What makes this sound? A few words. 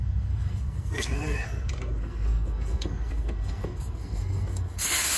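refrigerant hiss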